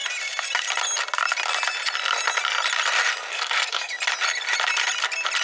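A metal brake caliper being handled and scrubbed by hand in a steel tray: scattered light clinks, knocks and scrapes of metal on metal.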